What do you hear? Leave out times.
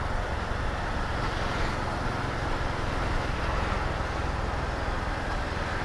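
Riding a motor scooter through city traffic: steady engine and road noise with low wind rumble on the microphone.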